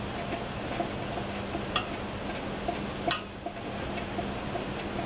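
Small pot of borax solution heating on a gas burner: a steady hiss and low hum with scattered light ticks and pops at irregular intervals.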